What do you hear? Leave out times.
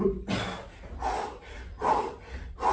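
A man breathing hard in time with push-ups.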